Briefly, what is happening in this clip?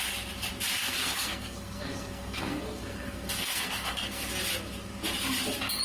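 Light kitchen handling sounds: several short rustling, scraping bursts with faint clatter, over a steady electrical hum.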